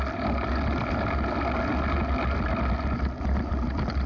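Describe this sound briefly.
Mountain bike ride recorded on an action camera: a steady low rumble of wind buffeting the microphone, mixed with the rush of tyres rolling through long grass and the rattle of the moving bike.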